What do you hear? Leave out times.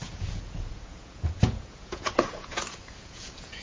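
Handling noises on a desk as a small computer is moved and a paper booklet is taken from its cardboard box. A dull thump comes first.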